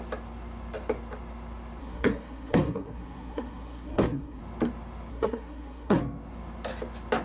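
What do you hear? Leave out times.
Irregular knocks and clanks from parts and packing being handled while a stump grinder is unpacked from its shipping crate, with four louder sharp knocks among lighter taps, over a steady low hum.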